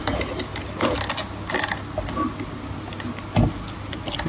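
Sparse, faint clicks and taps of the MiP robot's plastic body being handled, mostly quiet: a sharp click about a second in, a few light ticks after it, and a duller knock past three and a half seconds.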